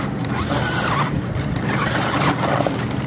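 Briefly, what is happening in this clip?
Small all-wheel-drive RC off-road car's electric motor and gears whirring in short, uneven spurts as the throttle is worked, with knocks and scrabbling from the tyres as it climbs the concrete sewer lid riser and drives over grass.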